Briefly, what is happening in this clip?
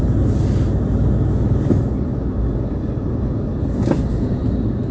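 Car driving slowly in traffic: a steady low rumble of engine and road noise, with a few faint, irregular clicks.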